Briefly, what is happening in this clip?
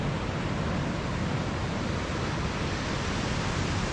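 Steady rush of ocean surf breaking on a beach, mixed with wind on the microphone.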